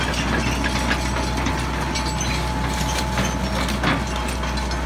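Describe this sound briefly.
Hitachi EX160LC hydraulic excavator running as its boom, arm and bucket are worked: a steady engine hum under a high whine that dips briefly several times, with occasional sharp clunks.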